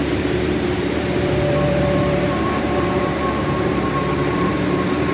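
Large waterfall: a loud, steady rush of water falling onto rocks.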